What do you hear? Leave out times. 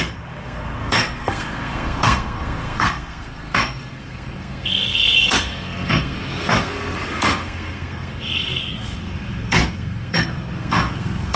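Heavy butcher's cleaver chopping goat meat and rib bones on a wooden stump chopping block: about a dozen sharp chops in uneven runs, with short pauses between.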